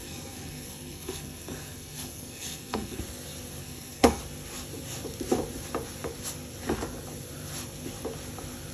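Spatula stirring and pressing a thick semolina-and-cream ladoo mixture in a nonstick frying pan: soft scrapes and scattered taps against the pan, the sharpest tap about four seconds in.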